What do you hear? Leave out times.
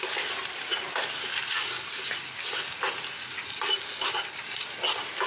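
Diced chicken frying and sizzling in a small saucepan over a gas burner, freshly coated with a dry spice mix, while a wooden spoon stirs it with many short scrapes and knocks against the pan.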